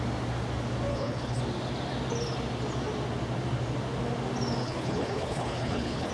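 Outdoor ambience in woodland: short high chirps that fall in pitch, three of them about two seconds apart, over a steady hiss and low hum.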